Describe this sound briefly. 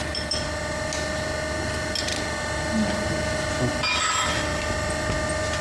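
Hydraulic pipe bending machine running with a steady hum.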